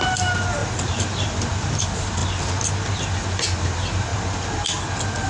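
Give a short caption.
Close-miked eating sounds: chewing and mouth smacks with a few sharp clicks.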